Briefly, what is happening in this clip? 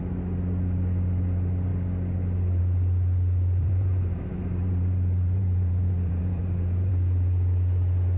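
Airliner engine drone heard inside the cabin: a loud, steady low hum with a few overtones above it, dipping briefly a few times.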